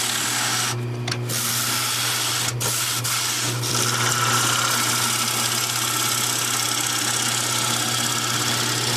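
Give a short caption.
A gouge hollowing the inside of a spinning wooden bowl on a Jet lathe: a scraping hiss of wood being cut, in passes broken by short pauses as the tool comes off the wood.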